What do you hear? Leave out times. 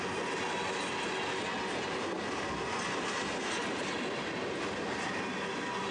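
Freight train of covered hopper cars rolling past close by: a loud, steady clatter of steel wheels on the rails.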